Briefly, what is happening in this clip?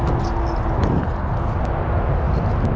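Steady low rumble of outdoor background noise, with scattered light clicks and a brief faint steady tone early on.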